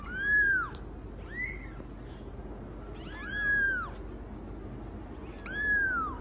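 A fluffy white kitten mewing four times, high-pitched meows that each rise and then fall in pitch, the second one shorter and fainter.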